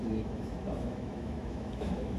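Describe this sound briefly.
Fast-food counter ambience: a steady low rumble with indistinct voices in the background.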